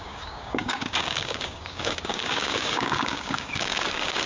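Plastic compost bag crinkling and rustling as it is handled, with scattered clicks, then potting compost pouring out of the torn bag into a plastic plant pot in the second half.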